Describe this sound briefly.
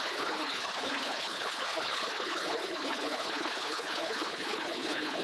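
Running water, a steady rush and gurgle.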